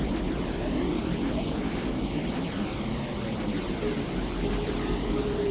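Deep, steady droning rumble, presented as the sound of Earth recorded from space; a faint steady tone joins it about three and a half seconds in.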